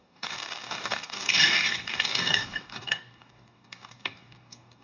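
Plastic candy bag crinkling, then mellowcreme pumpkin candies pouring out of it into a bowl with a clatter. The noise starts suddenly about half a second in and stops about three seconds in, followed by a few faint clicks.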